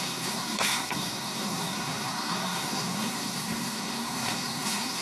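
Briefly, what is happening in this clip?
Insects in the yard.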